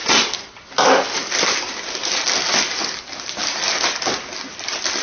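Plastic poly mailer bag crinkling and rustling as it is slit and pulled open by hand, in irregular crackles with a couple of sharper rips about half a second and half a second in.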